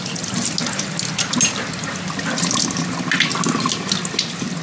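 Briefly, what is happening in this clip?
Kitchen tap running into a stainless steel sink while a squid is washed and peeled under the stream, water splashing off the hands and squid, with many small clicks and knocks scattered throughout.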